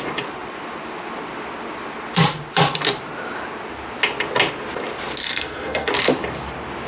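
Socket ratchet clicking in short runs, with metal tools clinking against a motorcycle brake caliper as its bolts are worked; the two loudest clacks come about two and two and a half seconds in.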